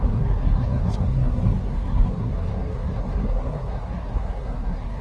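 Steady low rumble of a car's engine and tyres heard from inside the cabin as the car moves along.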